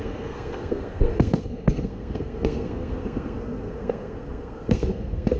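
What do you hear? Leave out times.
Aerial fireworks shells bursting with sharp bangs.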